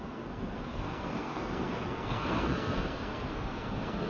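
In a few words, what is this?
ocean waves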